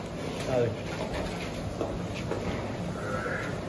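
A man's short call of 'aa' to a buffalo about a second in, over the steady background noise of a buffalo shed, with faint animal sounds.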